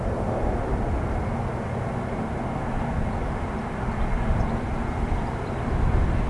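Four Europrop TP400 turboprop engines of an Airbus A400M Atlas passing low overhead: a deep rumble with a steady propeller hum, swelling louder toward the end.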